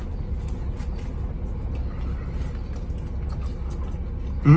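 Steady low rumble of a shuttle bus's idling engine, heard from inside the cabin, with faint clicks of someone chewing a crispy sandwich.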